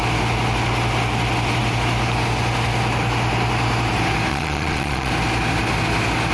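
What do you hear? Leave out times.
Engine of a sand-dredging water pump running steadily with a strong low hum, over the rush of water gushing from the discharge pipe and the hose jet.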